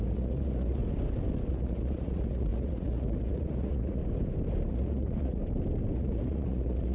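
Steady, heavy wind rumble on the microphone while riding a Honda Navi scooter at speed, a low roar with no clear engine note showing through.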